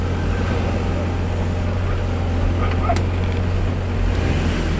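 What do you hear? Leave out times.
Heavy diesel engines of a backhoe loader and tractor running steadily under load, hauling a motorhome stuck in deep mud.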